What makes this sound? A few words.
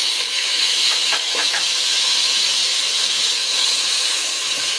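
frying chicken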